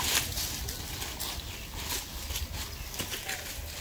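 Footsteps crunching through a thick layer of dry leaf litter, irregular rustling and crackling.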